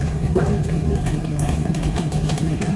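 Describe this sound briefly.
Thick masala paste being stirred with a steel ladle in an aluminium pot.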